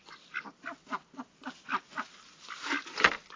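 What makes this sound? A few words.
duck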